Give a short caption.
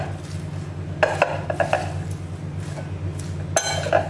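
Chopped salad vegetables being tossed by hand in a large bowl.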